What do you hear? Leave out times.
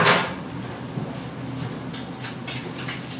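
A dog pacing restlessly on a rug and hardwood floor while left alone with separation anxiety.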